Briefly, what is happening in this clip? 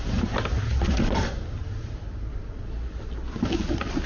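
Knocks and clatter of motorcycle parts being handled and set down.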